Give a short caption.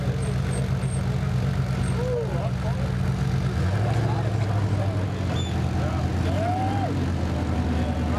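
Ultra4 off-road race car's engine running at idle.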